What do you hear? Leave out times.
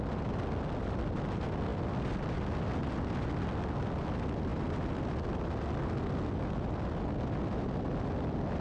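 Steady highway rumble of tyres and wind while driving alongside a semi truck, with no distinct engine note or separate events.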